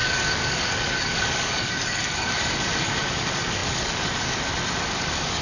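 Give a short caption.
Amtrak passenger train rolling past, led by a GE P32AC-DM diesel locomotive: a steady rumble of locomotive and coaches, heard from inside a moving car and mixed with its road and wind noise.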